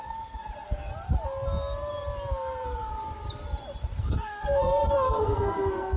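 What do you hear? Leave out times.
A pack of wolves howling together.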